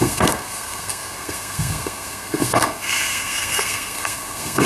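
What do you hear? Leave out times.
Heavy hand-knotted Persian rugs being flipped over one after another on a pile, each landing with a brief thud.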